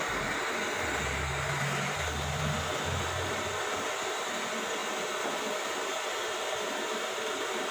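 Blowtorch flame burning with a steady rushing hiss while it heats copper soldering irons for radiator soldering. The hiss dies down near the end.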